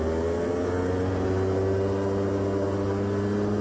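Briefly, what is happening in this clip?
Engine of a late-model Honda Gyro X (TD01) scooter, a two-stroke, running under way.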